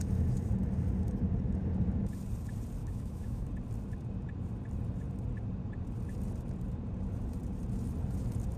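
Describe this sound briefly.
Road and wind noise inside a Tesla Model X driving on a highway through a sandstorm: a steady low rumble with hiss that swells and fades.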